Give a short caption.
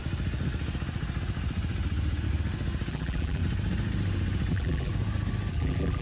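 Auto-rickshaw's small single-cylinder engine running steadily under way, a low drone heard from inside the open cab, with an even hiss from the wet road and a few knocks and rattles of the body.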